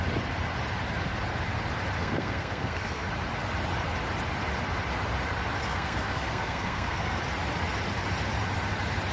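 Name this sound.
road traffic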